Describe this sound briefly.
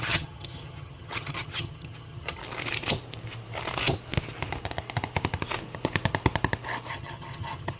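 Rapid light fingernail tapping and scratching on a book.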